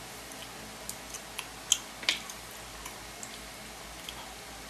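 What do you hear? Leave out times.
Fried chicken wing being torn apart by hand and bitten, close to the microphone: scattered faint crackles and sharp little clicks.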